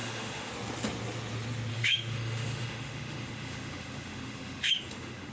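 Budgerigar giving two short, sharp chirps, about two and five seconds in, over a steady low hum.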